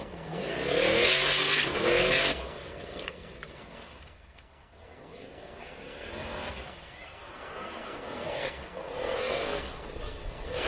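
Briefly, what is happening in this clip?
Formula Offroad buggy's engine revving hard up and down again and again as it drives on loose sand, with several loud bursts of harsh noise as it powers up slopes.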